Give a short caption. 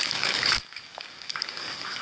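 Rain falling, with many scattered clicks and crackles.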